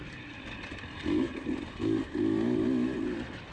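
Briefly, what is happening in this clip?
KTM 300 XC two-stroke single-cylinder dirt bike engine at race pace, heard from on the bike.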